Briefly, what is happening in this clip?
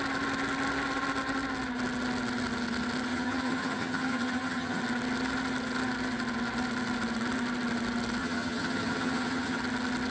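Eachine Wizard X220 racing quadcopter's four brushless motors and propellers whining steadily in flight, heard close up from a camera on the quad, with a hiss of rushing air.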